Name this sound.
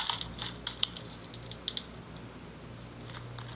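slime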